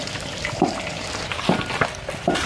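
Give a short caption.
Large aluminium cooking pot of steamed cabbage and potatoes being lifted off the fire: a string of sharp metal knocks and clinks over a steady hiss.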